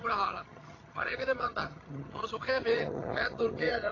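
A man talking in short phrases while riding on a motorcycle, with wind noise on the microphone and a steady low rumble from the ride underneath.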